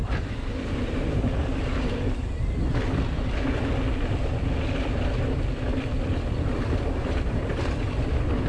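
Wind buffeting a GoPro microphone on a downhill mountain bike ride, over the rumble of knobby tyres rolling on a dirt trail, with a few short knocks and rattles from the bike.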